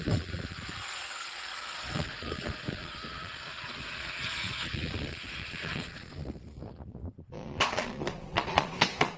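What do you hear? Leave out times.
Small Stihl cordless pruning saw running and cutting through a thin log, a steady hissing buzz.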